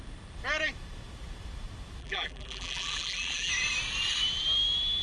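Electric RC drag car launching and accelerating away down the strip: a thin motor whine rising steadily in pitch over a rushing hiss, starting about halfway through and fading near the end. Two short calls come earlier, a second and a half apart.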